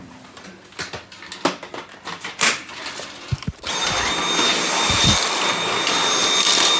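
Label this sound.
vacuum cleaner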